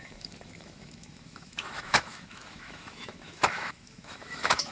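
Three sharp metallic knocks of a slotted spoon against the wok and the wire strainer basket as fried aubergine fritters are lifted out and set down, the first about two seconds in and the loudest.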